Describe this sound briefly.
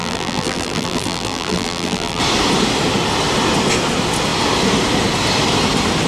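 Electric container freight train approaching and passing below.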